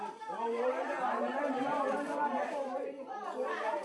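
Several voices talking over one another in a steady stream of overlapping chatter, slightly louder than the single-voice speech around it, from a projected film's soundtrack.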